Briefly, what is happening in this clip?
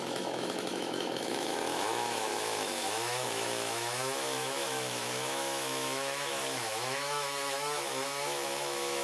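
Petrol chainsaw running at high revs while cutting through a log. Its engine note holds steady and dips briefly now and then as the chain bites into the wood.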